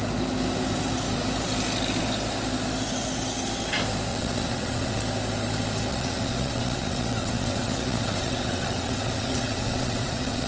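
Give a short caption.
Cat 313 excavator's diesel engine running steadily as it digs and loads.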